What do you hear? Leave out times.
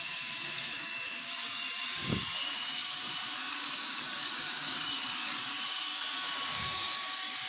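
Power drill spinning a fiberglass rod and rotary brush inside a flexible foil dryer vent duct.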